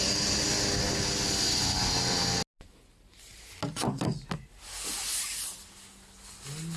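A steady layer of sustained tones and noise cuts off suddenly about two and a half seconds in. Then comes a quick cluster of loud knocks and bumps from a phone being handled against its microphone, in a quiet room.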